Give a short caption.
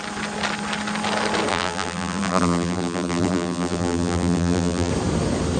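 Motorcycle engines on a freeway group ride: a bike engine running steadily close by, its revs rising and falling, amid the sound of other bikes in the pack. Wind buffets the microphone at speed.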